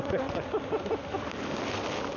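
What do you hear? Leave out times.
Honey bees buzzing close around the microphone, several passing right by it so that the buzz wavers up and down in pitch, with a few sharp clicks. They are agitated, defensive bees from a cranky hive.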